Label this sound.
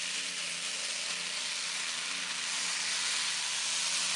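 tractor engine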